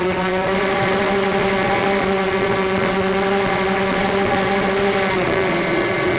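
Motors and propellers of a model C-124 Globemaster airplane in flight, heard from a camera on board: a steady droning whine that rises slightly just under half a second in and drops in pitch about five seconds in.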